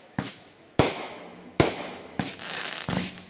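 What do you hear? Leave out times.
Aerial fireworks bursting.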